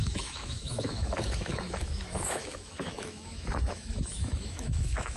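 Footsteps on dirt ground: faint, irregular steps.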